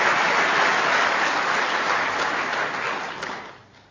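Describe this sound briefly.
Snooker audience applauding.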